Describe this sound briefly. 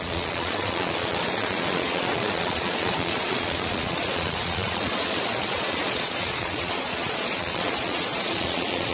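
Steady rushing noise with no distinct events.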